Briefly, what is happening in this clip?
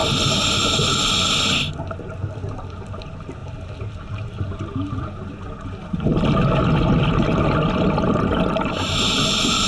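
A scuba diver breathing through a regulator underwater.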